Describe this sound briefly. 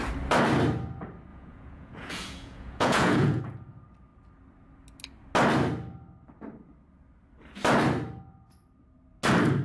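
Six revolver shots from a Spanish Model 1892 regulation revolver firing 32-20 Winchester cartridges.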